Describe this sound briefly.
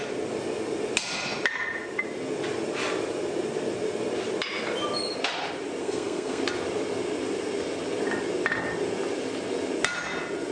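Hand hammer striking hot wrought iron on an anvil, each blow ringing: a few spaced blows.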